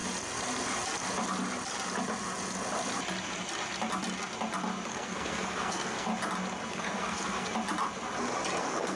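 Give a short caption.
Plastic balls clattering and rolling through a toy marble run.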